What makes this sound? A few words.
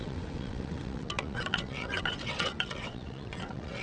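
spoon stirring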